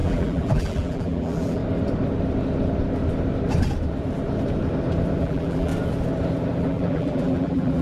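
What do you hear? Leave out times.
Volvo B9TL double-decker bus heard from inside the passenger saloon.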